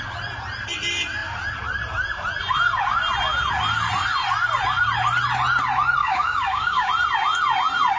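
Emergency vehicle siren sounding a fast yelp, about three up-and-down sweeps a second, growing louder about two and a half seconds in as it approaches, then switching to a slow rising wail near the end.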